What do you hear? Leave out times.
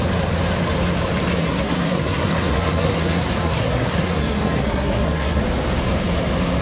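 Rice combine harvester running steadily as it cuts and threshes rice: a constant low engine drone with a dense mechanical noise above it.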